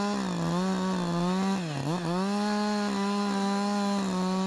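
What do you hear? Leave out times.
Husqvarna 562 XP two-stroke chainsaw cutting through pond ice. It runs mostly at full throttle, and the revs drop and climb back again and again as the throttle is eased off and reopened during the cut.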